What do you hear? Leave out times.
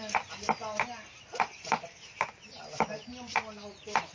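Kitchen knife slicing a peeled root on a round wooden chopping block.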